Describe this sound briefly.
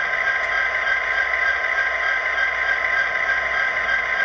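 Steady EMD diesel prime-mover sound played by an HO-scale Walthers SD60 model's onboard sound decoder through its small speaker, thin with little deep bass.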